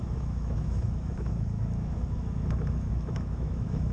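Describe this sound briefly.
CFMOTO UFORCE side-by-side running steadily along a rocky dirt trail, its engine and drivetrain giving an even low drone. A few short sharp knocks come through from the rough ground.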